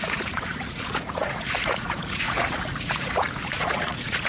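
Water sloshing and splashing in short, irregular bursts, over a steady low rumble.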